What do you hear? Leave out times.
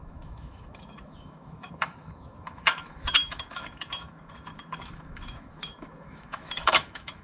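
Metal clinks and clicks of bolts, washers and the steel crash-bar tubes being handled and pushed into place against the motorcycle frame: scattered single taps.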